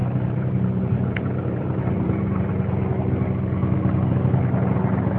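Military aircraft circling overhead: a steady, low engine drone with no change in pitch.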